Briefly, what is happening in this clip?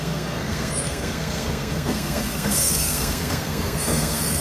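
Freight train of intermodal well cars rolling past: a steady rumble of steel wheels on rail, with faint high wheel squeal coming and going, heard from inside a car.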